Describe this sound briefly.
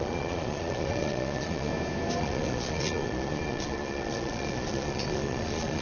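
Inside a Scania OmniLink city bus.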